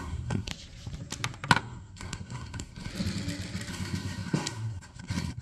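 Sewing machine stitching a seam through the blouse fabric and lining, running in stretches with scattered clicks.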